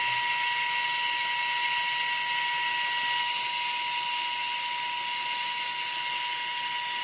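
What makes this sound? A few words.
air pump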